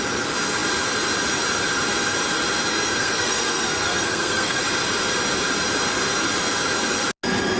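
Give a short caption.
Steady turbine whine and rush of a large military cargo aircraft, heard from inside its cargo hold.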